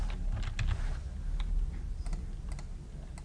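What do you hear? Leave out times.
Computer keyboard keystrokes, a series of separate taps, over a low steady hum.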